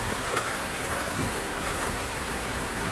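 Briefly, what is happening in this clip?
Steady rain falling: a constant hiss with scattered small drop ticks.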